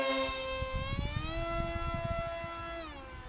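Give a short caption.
Small foam RC YF-23 model's electric motor and propeller whining in flight, the pitch sliding up and down with throttle and fly-bys.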